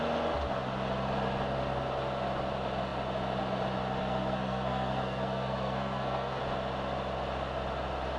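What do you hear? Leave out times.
Can-Am Spyder three-wheeled roadster cruising on a back road, its engine running steadily under a hiss of wind and road noise.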